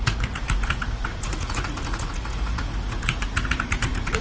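Typing on a computer keyboard: quick, irregular keystrokes entering a password at a sudo prompt, with a sharper keystroke at the very end.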